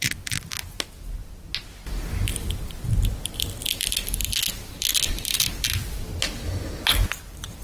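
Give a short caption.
Velcro hook-and-loop strips on wooden toy fruit and vegetable pieces being pulled apart, a crackly ripping sound that comes in repeated bursts with short pauses between.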